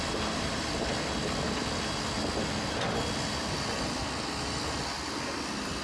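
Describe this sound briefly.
Heavy diesel earthmoving machinery, bulldozer and dump trucks, running steadily.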